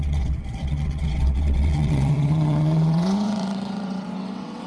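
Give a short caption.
Car doing a burnout, its engine revving hard as the rear tyres spin.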